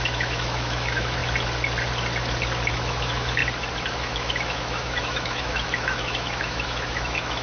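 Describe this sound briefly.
Aquarium water trickling and fizzing steadily with fine crackles of tiny bubbles, over a low steady hum.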